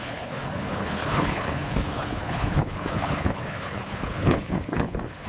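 Helicopter hovering low, a steady low engine and rotor hum under heavy wind noise on the microphone. Several strong wind buffets thump the microphone in the last second or two.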